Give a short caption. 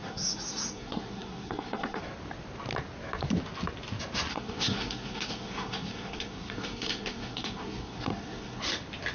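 Kittens moving about at play: irregular light clicks, taps and scratchy rustles.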